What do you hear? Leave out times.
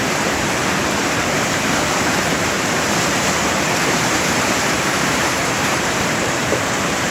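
Steady rushing of a large whitewater river rapid in spring high water, about 6000 cfs.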